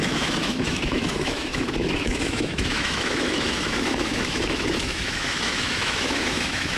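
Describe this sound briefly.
Mountain bike rolling over dry fallen leaves and dirt singletrack: a steady crunch and crackle of tyres through the leaves, with constant small rattles from the bike and low wind rumble on the microphone.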